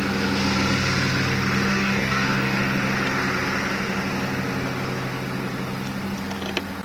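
An engine running with a steady low drone that slowly grows fainter, with a single small click near the end.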